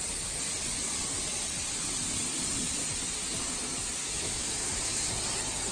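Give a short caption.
Pressure-washer spray hissing steadily as it blasts mud off an ATV.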